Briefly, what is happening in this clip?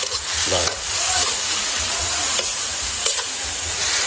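Red ant eggs stir-frying in an oiled metal wok, sizzling steadily while a metal spatula scrapes and knocks against the pan a few times.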